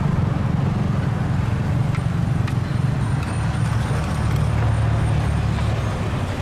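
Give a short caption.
Steady road traffic noise with a continuous low engine rumble, and a few faint clicks over it.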